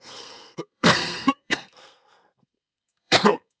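A man coughing in a fit: one cough at the start, a stronger one about a second in and another just past three seconds, with breaths drawn in between.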